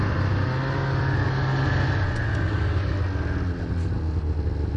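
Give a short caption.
Snowmobile engine running under throttle through deep powder snow.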